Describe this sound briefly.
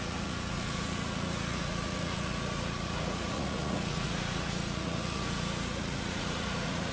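Pressure washer running steadily, its jet hissing as it sprays a truck's front bumper and grille.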